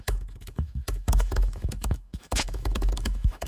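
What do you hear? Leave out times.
Fast typing on a computer keyboard.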